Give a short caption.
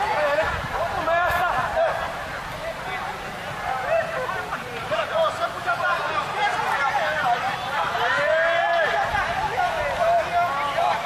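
Voices of spectators: several people talking and calling out over one another, the words unclear.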